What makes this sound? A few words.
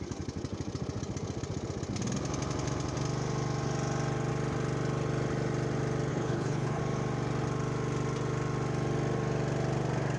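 lawn mower engine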